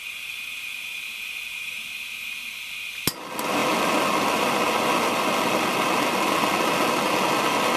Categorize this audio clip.
Sound effects > Other mechanisms, engines, machines